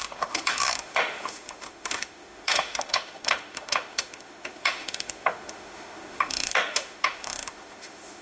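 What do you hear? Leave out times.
Hand ratchet with a 14 mm socket on an extension clicking in short, irregular runs of quick clicks with pauses between them, as the wheel bearing bolts are backed out of the steering knuckle.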